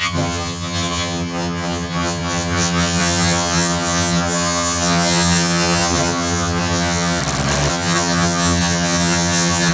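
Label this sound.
engine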